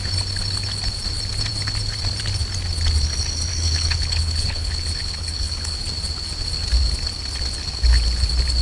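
Crab-eating fox drinking water, with faint irregular lapping clicks. Under it runs a steady high-pitched whine, and low thumps come in near the end.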